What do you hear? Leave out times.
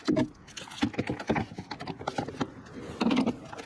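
Irregular clicks, knocks and clatter of sockets, wrenches and hands working on a truck's brake master cylinder.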